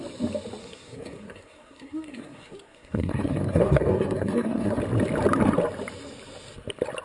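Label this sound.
scuba regulator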